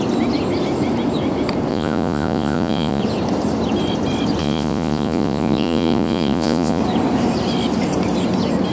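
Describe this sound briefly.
Outdoor field ambience with birds chirping in short repeated calls throughout, over a steady background hiss.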